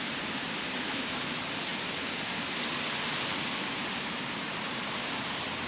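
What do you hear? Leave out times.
Wet city street traffic: a steady rush of tyres on rain-soaked pavement that swells and fades several times as vehicles pass.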